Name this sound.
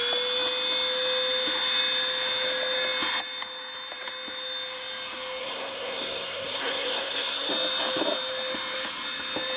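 vacuum cleaner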